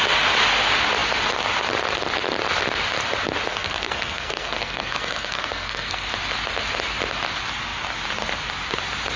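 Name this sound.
rain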